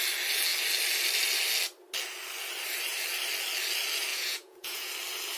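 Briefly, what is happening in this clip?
Aerosol can of shaving foam spraying: a steady hiss as foam is squirted out, in five long stretches with short breaks where the nozzle is let go.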